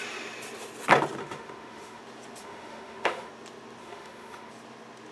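Two knocks of a thin MDF sheet being handled and set down on a wooden router table, the first louder, about two seconds apart. At the start the router is still winding down, its whine falling and fading out.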